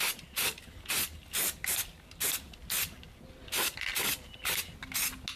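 Aerosol can of Krylon gloss white spray paint hissing in about a dozen short bursts, each a fraction of a second long, with brief gaps between them.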